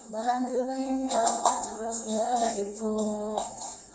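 A woman's voice with long, drawn-out held pitches, like singing, with a couple of light clicks about one and a half seconds in.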